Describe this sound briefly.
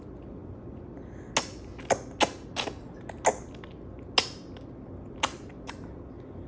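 A baby chewing finger food with open-mouthed smacking.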